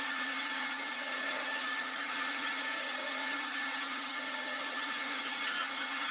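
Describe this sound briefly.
Shaft-mounted grinding wheel running with a steady hum while a steel knife blade is ground against it, giving a steady hiss.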